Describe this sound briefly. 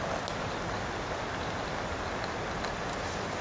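Hot water pouring in a thin stream from a kettle into a stainless steel mug, a steady trickling splash.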